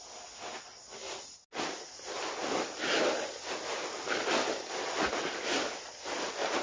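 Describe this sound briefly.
Dry rice stalks rustling and loose grain pattering onto a tarp as upland rice is threshed by hand, shaken out and trodden underfoot, in irregular strokes. A steady high buzz of insects runs underneath.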